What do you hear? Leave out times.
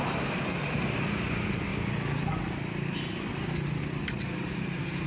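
Street traffic: motorcycle and tricycle engines running and passing on the road, with the engine note rising as vehicles speed up a couple of times.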